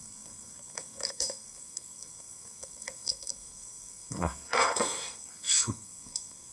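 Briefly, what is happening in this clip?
Lock pick working the pins of a Mul-T-Lock cylinder: a few faint metallic clicks.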